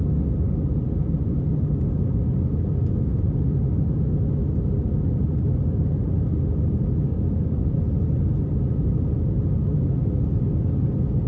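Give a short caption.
Steady, deep rumble inside the economy cabin of an Airbus A320-232 in flight, from its IAE V2500 engines and the airflow over the fuselage, without breaks or changes.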